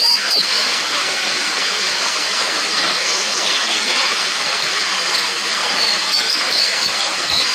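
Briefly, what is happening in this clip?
Indigo flycatcher calling: runs of short, high chirps.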